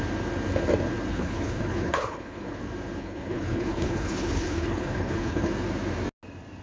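A steady machine hum, with a few light knocks and clatter as wrapped fish are set into a cooking pot. The deepest part of the hum drops away about a third of the way in, and the sound cuts out abruptly for a moment near the end.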